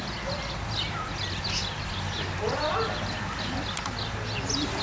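Small birds chirping over and over in quick, high, falling notes, with a single sharp click about four seconds in.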